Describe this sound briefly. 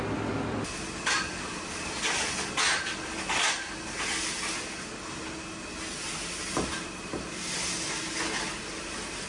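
Metal parts clanking and being knocked together at irregular intervals, some strikes ringing briefly, over a steady machine hum.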